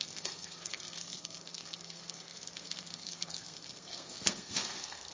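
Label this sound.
water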